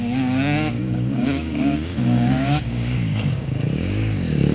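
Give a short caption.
Two enduro dirt bikes, a KTM XC-W 125 two-stroke and an EXC-F 250 four-stroke, revving up and down over and over as the riders open and close the throttle through tight turns.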